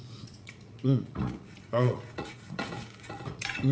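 Metal cutlery clicking and scraping on a plate while eating, with a few short hummed vocal sounds in between and a steady low hum underneath.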